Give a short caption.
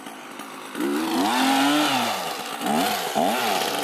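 Stihl MS 880, a large two-stroke chainsaw, cutting into a large oak log at full throttle.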